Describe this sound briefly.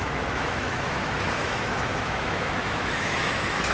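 Yamaha outboard motor on a center-console boat running at low speed close by, a steady rumble mixed with water and background noise.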